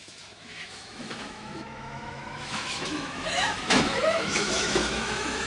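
A swelling tone, several pitches climbing slowly together and growing louder over several seconds, with brief children's voices about halfway through.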